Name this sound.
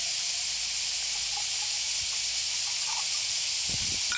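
hiss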